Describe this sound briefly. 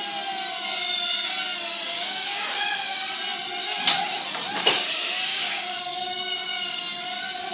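Hubsan X4 micro quadcopter's small motors and propellers whining in flight, the pitch wavering up and down as the throttle changes.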